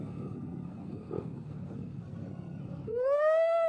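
Yamaha NMAX 155 scooter running along the road with engine and wind rumble, then about three seconds in a loud, drawn-out wailing call starts, rising in pitch and then held.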